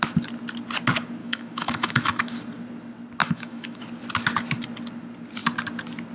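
Computer keyboard typing: irregular short runs of keystrokes with pauses between them, over a faint steady low hum.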